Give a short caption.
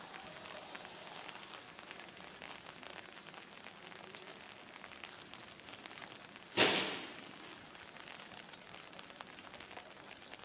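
Steady patter of light rain.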